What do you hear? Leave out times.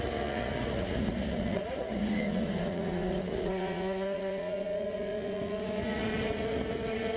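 Toyota 86 race car's 2.0-litre flat-four engine, heard from inside the cockpit under hard acceleration, its pitch climbing through the gears with quick upshifts.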